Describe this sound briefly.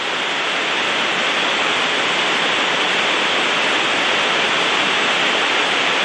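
Steady radio static.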